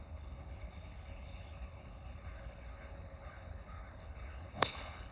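A golf club striking a ball: one sharp impact about four and a half seconds in, over a steady low background rumble.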